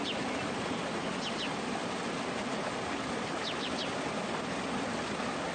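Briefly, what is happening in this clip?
Water rushing over a small rocky cascade, a steady loud noise.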